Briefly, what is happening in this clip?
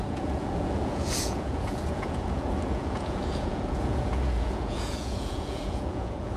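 Steady drone of a 410-horsepower lorry's engine and tyres on a wet road, heard from inside the cab, with a few brief higher hisses.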